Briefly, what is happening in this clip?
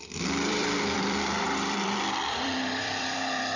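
Monster truck engines revving hard.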